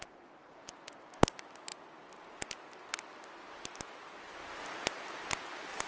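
Wood campfire crackling: irregular sharp pops over a soft steady hiss, with the loudest pop about a second in.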